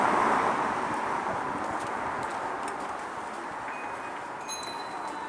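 Street traffic noise: a vehicle's tyres hissing on a wet road. The hiss is loudest about half a second in and fades slowly as the vehicle moves away.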